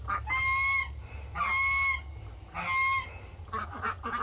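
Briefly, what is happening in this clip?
Domestic geese honking.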